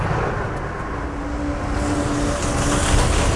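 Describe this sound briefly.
Komatsu wheel loader's diesel engine running as the machine drives past, getting louder as it comes closer.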